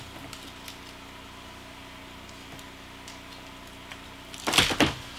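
Knocks from objects being handled, with a loud double clatter about four and a half seconds in, over a steady low hum.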